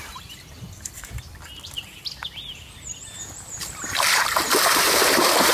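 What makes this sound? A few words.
fish splashing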